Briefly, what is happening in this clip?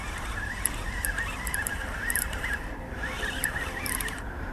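Spinning reel being cranked while a hooked fish is played.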